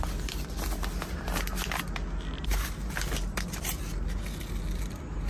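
Paper seed packets handled close up: crinkling and rustling, with scattered sharp clicks.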